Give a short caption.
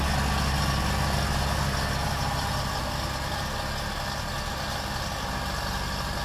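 1993 Mazda RX-7 (FD) twin-turbo 13B rotary engine running as the car backs out past and moves away.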